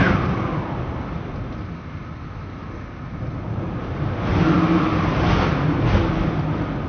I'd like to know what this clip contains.
Soundscapes > Indoors
AMBIENCE INTERIOR WIND NOISE WINDOW
Wind coming through a small gap in the window at night Recorder: Zoom F8 Microphones: Sennheiser 8050-8030 MS setup in a Cinela Zephyx suspension.
ambience, ambient, blow, field-recording, gasps, interior, storm, wind, window